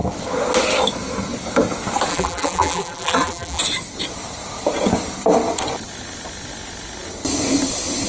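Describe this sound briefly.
Hand-operated frame underpinner clacking as it joins the mitred corners of a wooden frame moulding, with moulding pieces knocking on its metal and wooden base.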